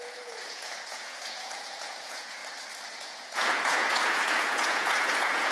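Audience applauding in a theatre: light clapping at first, then much louder from about three seconds in.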